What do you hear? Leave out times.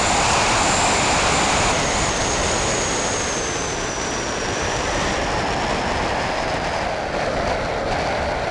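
Zipline trolley running along its steel cable, a high whine that slowly falls in pitch as the trolley slows, over loud wind rushing across the microphone.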